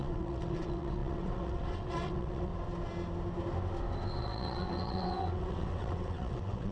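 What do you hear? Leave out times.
Turbocharged Mazda MX-5's four-cylinder engine heard from inside the cabin while it laps a race track.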